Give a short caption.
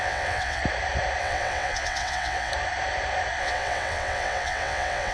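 CB radio receiver's external speaker giving a steady mid-pitched tone over hiss while it picks up an unmodulated carrier keyed into a dummy load.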